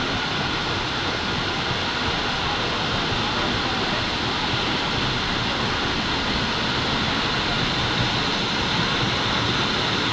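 Waterfall: water falling in a steady, unbroken rush.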